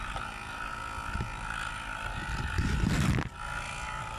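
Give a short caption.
Garden-railway locomotive running along the track, its drive and running gear making a steady mechanical whir with a constant high whine.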